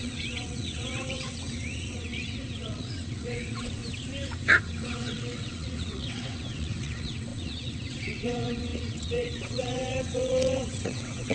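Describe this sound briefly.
A flock of free-ranging chickens clucking softly and frequently as they forage.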